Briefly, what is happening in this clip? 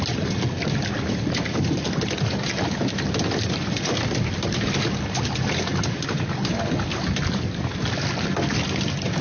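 Water lapping and splashing around wooden outrigger fishing canoes, with scattered knocks and clicks of wood and gear against the hulls.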